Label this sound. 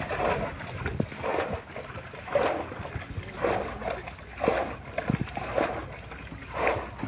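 water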